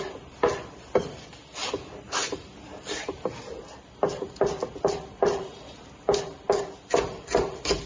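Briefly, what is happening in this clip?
Kitchen knife chopping a leek on a wooden cutting board.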